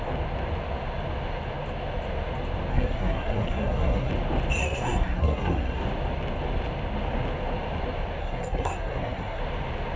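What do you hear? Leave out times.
Passenger train running at speed, heard from inside the carriage: a steady rumble of wheels on the rails.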